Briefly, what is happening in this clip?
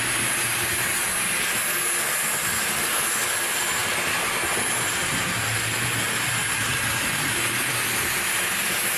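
Hornby OO-scale Flying Scotsman model locomotive running on its track.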